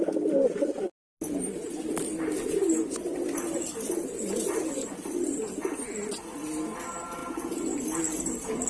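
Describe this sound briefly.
Domestic pigeons (Andhra high-flyers) cooing continuously, many low warbling coos overlapping.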